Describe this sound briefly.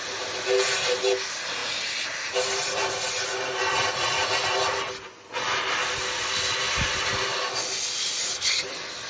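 Hand-held electric dryer blowing air into the rear hub housing of a motorcycle's single-sided swingarm to dry it after a wash-down.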